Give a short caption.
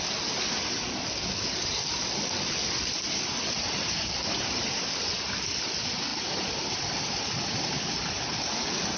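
Heavy downpour: steady, loud rain falling on the paving, lawn and patio cover.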